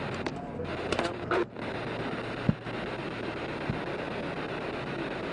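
SB7 spirit box sweeping the radio band, a steady hiss of static through a speaker. A few sharp clicks and one short knock come as the box is handled and stood on the table.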